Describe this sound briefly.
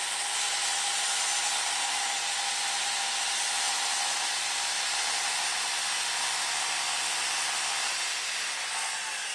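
Bosch corded circular saw running and cutting a row of shallow kerfs, set 1.5 inches deep, across a wooden post.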